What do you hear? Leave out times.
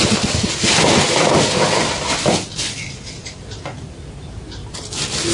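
Soft handling sounds as biscuits are picked out of a plastic bag and laid onto cream in a glass baking dish.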